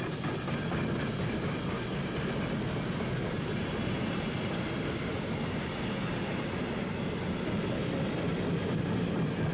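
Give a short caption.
Freight wagons of a long mixed freight train rolling past close by.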